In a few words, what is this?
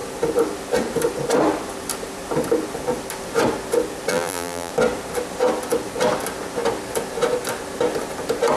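scissors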